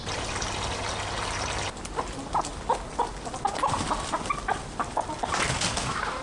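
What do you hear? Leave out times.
A flock of domestic chickens clucking around food, with many quick clicks among them.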